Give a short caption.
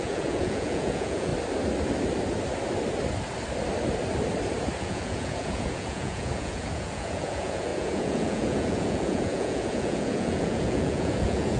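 Kootenai River white water rushing over rock ledges and falls: a loud, steady rush of water.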